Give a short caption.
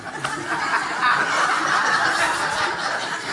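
A roomful of people laughing and chuckling together.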